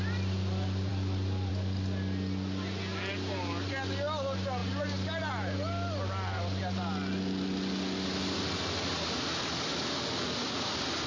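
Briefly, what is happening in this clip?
Jump plane's engines and propellers droning steadily in the cabin.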